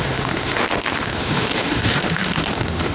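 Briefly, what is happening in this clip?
Clear plastic packaging crinkling as it is handled, a run of short, irregular crackles.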